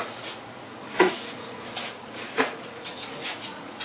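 A few irregular knocks and clicks over a faint steady hum, the sharpest about a second in, with fainter ticks between them.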